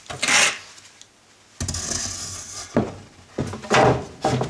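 Wooden framing lumber being handled: a short scrape about half a second in, a longer sliding scrape of wood a second later, then a few sharp knocks of wood on wood.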